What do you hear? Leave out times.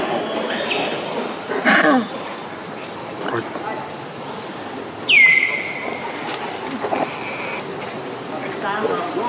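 Steady high-pitched drone of forest insects, with a few short calls and noises over it.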